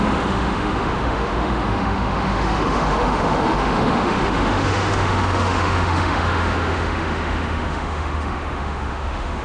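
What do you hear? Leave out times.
Steady rumble of vehicle engines and traffic.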